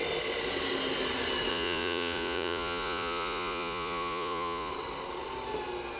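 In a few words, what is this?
chop saw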